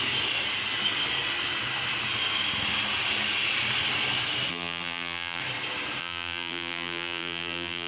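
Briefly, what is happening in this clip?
Model train running on the layout track: a steady whirring from the model diesel locomotive's electric motor and its wheels on the rails.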